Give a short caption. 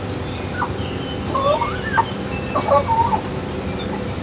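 Hens giving short, soft clucks and chirpy calls in scattered bursts.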